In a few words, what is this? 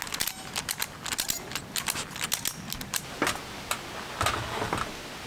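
clicks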